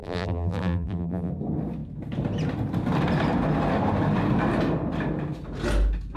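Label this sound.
suitcase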